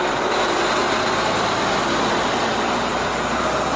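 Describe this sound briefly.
Mercedes-Benz Arocs heavy truck's diesel engine running at a steady idle as it creeps forward.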